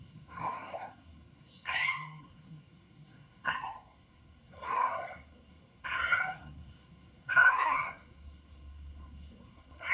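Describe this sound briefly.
Domestic cat meowing loudly over and over.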